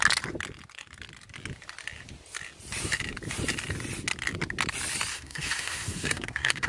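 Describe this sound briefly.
Aerosol spray-paint can hissing in many short on-and-off bursts as a light first coat is dusted onto a brake caliper. Wind rumbles on the microphone underneath.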